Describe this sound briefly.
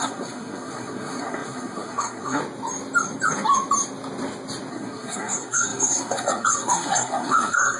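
Four-week-old puppies whimpering and yipping in short, high-pitched squeaks as they play.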